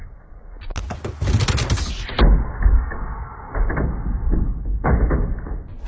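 A dog scrambling out through an SUV's side window and across its hood. Irregular thuds and knocks of its paws on the metal body sound over a low rumble on the microphone.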